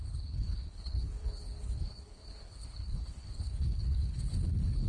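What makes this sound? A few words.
cricket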